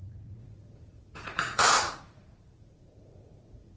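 Plastic jumbo perm rod being fastened: two small clicks, then one sharp snap just under two seconds in that dies away quickly.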